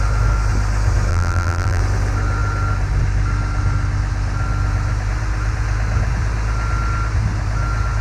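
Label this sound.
backup alarm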